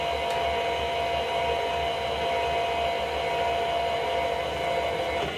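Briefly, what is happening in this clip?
NordicTrack treadmill incline motor running steadily, turning the elevation lead screw in its new cast-iron nut as the deck lowers back to zero. The whine holds even.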